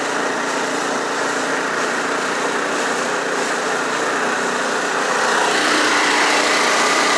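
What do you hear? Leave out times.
Small gas engine of a mud motor running under way, driving the propeller of a jon boat, with water rushing and splashing along the hull.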